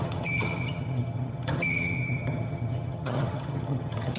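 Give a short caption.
Basketball and sneakers on a hardwood gym floor: short high sneaker squeaks and several knocks of the ball.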